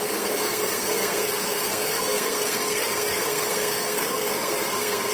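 Electric fan running steadily: an even, soft airy hiss with a faint steady hum from the motor.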